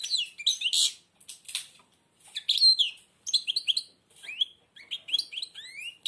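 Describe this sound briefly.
European goldfinch singing with its beak almost closed.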